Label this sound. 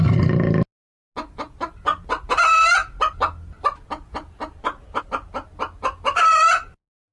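chicken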